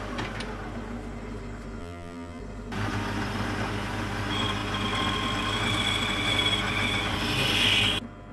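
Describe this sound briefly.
Mini lathe running with a tool cutting into a brass bush.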